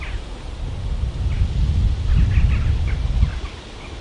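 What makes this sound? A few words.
wind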